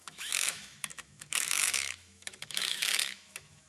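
Cordless impact driver with a socket running in three short bursts, each about half a second, tightening down the bolts of a vise clamp block.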